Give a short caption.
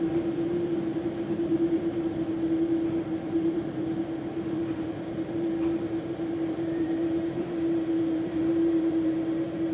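Jet airliner engines on the apron.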